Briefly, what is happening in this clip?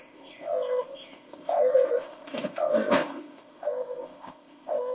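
German Shepherd puppy crying.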